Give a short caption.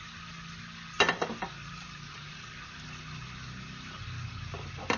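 Kitchen work sounds: a plastic spatula scraping on a stone mortar and cookware clattering, with a low hum underneath.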